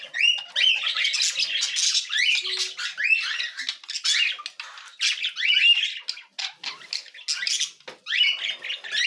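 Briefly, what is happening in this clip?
Young budgerigars chattering: a busy, almost unbroken run of quick chirps, squawks and short rising whistles, with a few brief lulls.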